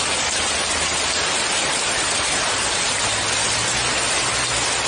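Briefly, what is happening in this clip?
Steady rain falling.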